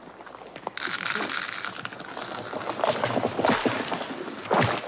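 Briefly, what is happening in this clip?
A pine tree falling.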